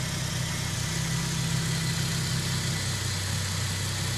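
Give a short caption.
Toyota 2JZ-GTE VVT-i inline-six with a large single turbocharger, idling steadily.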